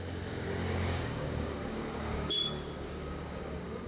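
Street traffic noise with a motor vehicle engine running close by as a steady low hum, and a short high-pitched beep about two and a half seconds in.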